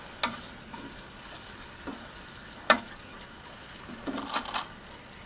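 Dried shrimp cracker frying in a pot of hot oil, a steady sizzle as it puffs up, with a few sharp clicks, the loudest about halfway through.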